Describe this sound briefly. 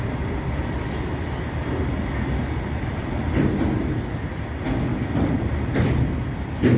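Freight train's open-top wagons rolling past: a steady rumble of steel wheels on the rails.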